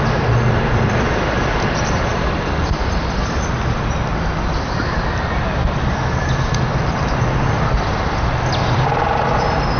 Lautertal, Germany - Duelling Woodpeckers
While walking to the area where I planned to record I heard three or four woodpeckers calling to each other. Luckily I had my Olympus LS-10 recorder in my hand and recorded them using the built in mics on the recorder.
2 March, 09:30